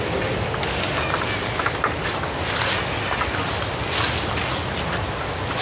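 Wind rumbling on the microphone, steady throughout, with one short sharp click about one and a half seconds in.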